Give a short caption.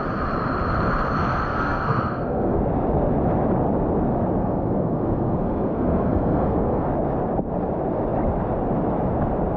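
Loud, steady rush of whitewater rapids around a kayak, heard through a helmet-mounted action camera's microphone.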